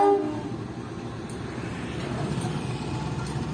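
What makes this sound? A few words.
diesel locomotive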